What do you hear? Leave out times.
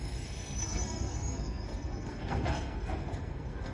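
Passenger coaches rolling slowly along the platform as the train brakes to a stop.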